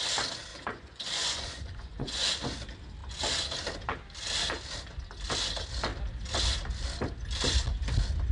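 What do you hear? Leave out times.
Manual chain hoists being worked to haul a large wooden ship's hull.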